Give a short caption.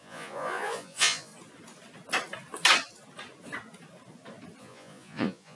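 Scattered handling noises at desks: a brief rustle.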